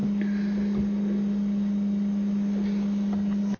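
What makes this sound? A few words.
clicks and hum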